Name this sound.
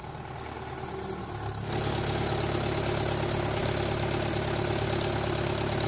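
tractor engine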